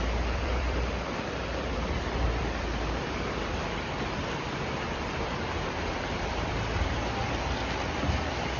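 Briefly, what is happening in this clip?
Steady rain falling on a wet street, with water running through a concrete roadside drain.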